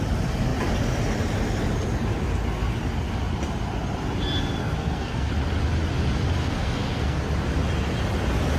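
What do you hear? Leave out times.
City street traffic noise: a steady wash of passing vehicles on the avenue.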